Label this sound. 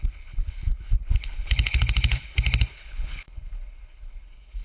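game gun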